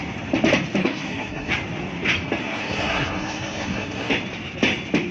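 Indian Railways goods train's loaded flat wagons rolling past close by, wheels clattering on the rails with a steady rumble and a dozen or so irregular sharp knocks.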